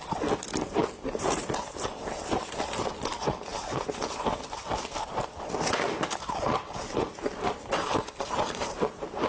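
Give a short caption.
Refrozen freezer frost being bitten and chewed close to the microphone: a dense, continuous run of crisp crunches and crackles, with a few louder bites.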